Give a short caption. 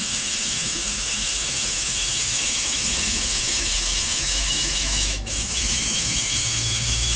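Lego Technic 8297 Off-Roader's electric motors and plastic gear train switched on with a click and running with a steady high whir.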